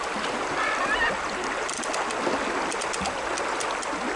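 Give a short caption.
River water rushing steadily.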